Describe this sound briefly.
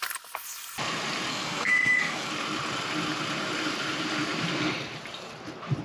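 Water being poured from a glass measuring cup into a large plastic bowl, splashing.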